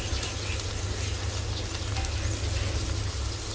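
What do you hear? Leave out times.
A steady low rumble, like wind on the microphone, with a few short bird chirps over it.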